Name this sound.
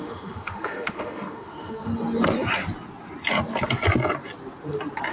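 knocks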